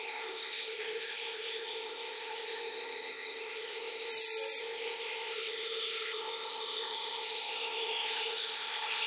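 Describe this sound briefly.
Paper pulp molding machinery running steadily: a constant high-pitched whine over a loud hiss, with no change in speed.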